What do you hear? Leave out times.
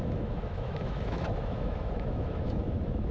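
Wind buffeting the microphone of a bike-mounted camera at racing speed, a steady loud rush.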